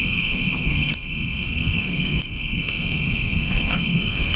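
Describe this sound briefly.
Steady, continuous chorus of night insects.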